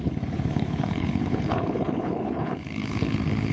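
Honda Tornado 250 dirt bike's single-cylinder four-stroke engine running as the bike rides across the sand, a steady engine note with fast firing pulses.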